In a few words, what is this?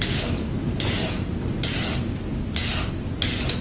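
vegetable shredder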